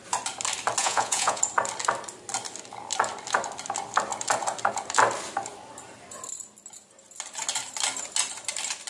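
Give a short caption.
Stainless steel wire whisk beating curd and ice cubes in a ceramic bowl: a fast, continuous clatter of clicks as the wires strike the bowl.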